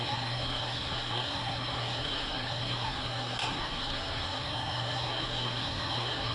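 Steady low electrical hum over a faint hiss, with a single sharp click about three and a half seconds in.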